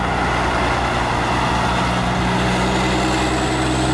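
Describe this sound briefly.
Heavy-haulage prime mover's diesel engine running steadily as it pulls an oversize low-loader.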